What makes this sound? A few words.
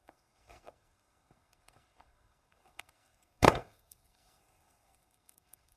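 workbench handling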